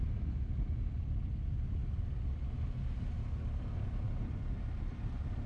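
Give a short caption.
Motorcycle being ridden, its engine running under way with a steady low rumble.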